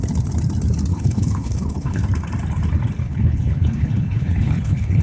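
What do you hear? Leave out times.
A procession of cruiser motorcycles riding past one after another, their engines running with a steady low rumble.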